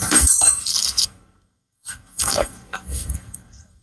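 Metal hand tools set down with a clatter and a brief high metallic ring, then a second bout of clinks and knocks about two seconds later.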